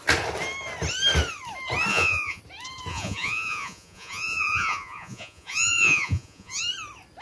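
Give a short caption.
Two-week-old kittens mewing over and over.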